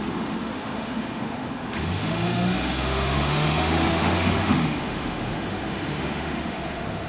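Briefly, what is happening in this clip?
Road traffic on a narrow street: cars going by one after another.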